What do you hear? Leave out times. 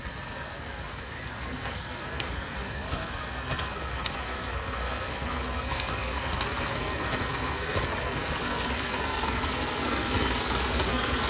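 Two-car first-generation diesel multiple unit approaching and passing close by, its diesel engines running with a low rumble that grows louder as it nears and stays loud as it passes.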